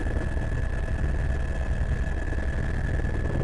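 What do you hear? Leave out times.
Helicopter in flight heard from inside the cabin: a loud, steady low drone with several steady high-pitched whines on top.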